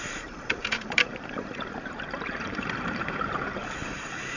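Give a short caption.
Scuba breathing underwater through a regulator.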